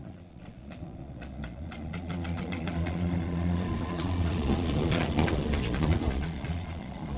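1928 MAN electric tram rolling in on its rails and passing close by. A steady low motor hum grows louder as it approaches, with many sharp wheel-on-rail clicks. It is loudest as it goes past about five and a half seconds in.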